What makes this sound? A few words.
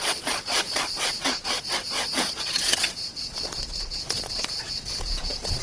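hand saw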